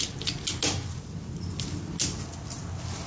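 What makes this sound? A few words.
hand tools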